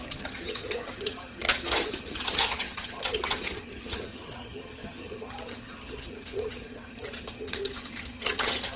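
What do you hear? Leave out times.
Foil trading-card pack wrappers crinkling and tearing as they are opened and handled, in repeated short crackles, over a steady low hum.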